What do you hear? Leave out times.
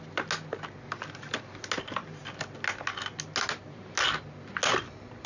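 Clear plastic blister pack being pried open and handled: an irregular run of sharp plastic clicks and crackles.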